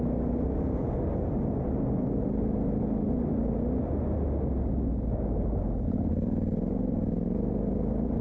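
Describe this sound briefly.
Yamaha Ténéré 700's parallel-twin engine running steadily as the motorcycle climbs a dirt track, its pitch rising and falling with the throttle.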